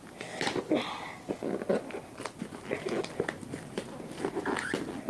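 Plastic shrink wrap crinkling and crackling in irregular snaps as it is torn and peeled off a boxed card set by hand.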